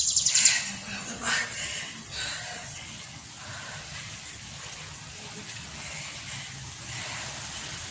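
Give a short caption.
Outdoor ambience.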